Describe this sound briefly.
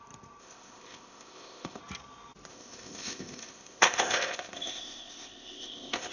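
Router and red Ethernet cable being handled on a wooden desk: irregular rubbing, scraping and light knocks, starting after a quiet stretch of faint hum.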